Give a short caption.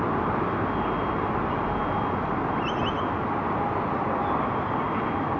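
Birds calling in short, sharp calls and squawks over a steady outdoor background noise.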